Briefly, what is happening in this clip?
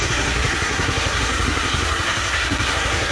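Motorcycle engine idling while the bike stands still, a fast, even low throb.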